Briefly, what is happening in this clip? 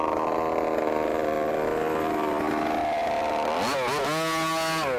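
A 1/5-scale Redcat monster truck's small two-stroke gas engine revving up and down over and over as the truck is driven.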